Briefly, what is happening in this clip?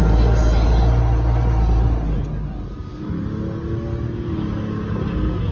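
Heavy military vehicle engines running and revving as vintage army vehicles drive past on a dirt arena, the engine pitch rising and falling with the throttle.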